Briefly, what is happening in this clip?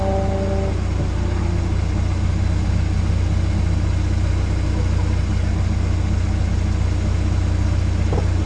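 Car engine idling steadily as a low rumble.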